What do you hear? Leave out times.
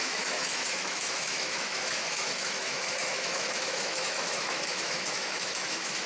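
N gauge model train, the Graham Farish Ivatt '2MT' 2-6-0 on test, running along the layout's track: a steady quiet rolling noise dotted with many small clicks of the wheels over rail joints and pointwork.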